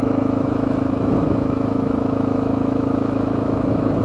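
Honda XR650L's single-cylinder four-stroke engine running at a steady, even pace while the motorcycle cruises along a gravel road, heard from the rider's helmet.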